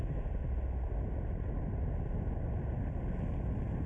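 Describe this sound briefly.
Car driving at a steady pace: a constant low rumble of engine and road noise.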